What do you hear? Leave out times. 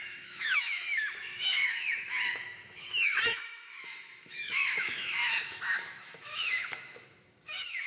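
Blue-and-gold macaw chick squawking over and over, harsh calls that each drop in pitch, coming in quick runs.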